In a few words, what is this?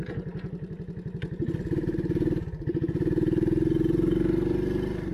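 ATV engine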